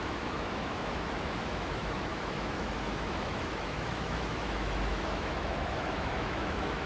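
Strong wind blowing: a steady rushing noise with a low, fluctuating rumble from gusts buffeting the microphone.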